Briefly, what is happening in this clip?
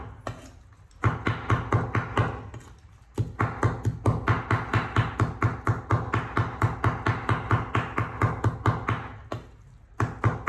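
A broad cleaver chopping on a wooden board, mincing raw prahok (fermented fish paste) with green herbs.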